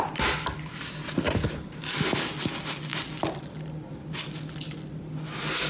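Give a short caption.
Light kitchen handling sounds: scattered clicks and soft knocks.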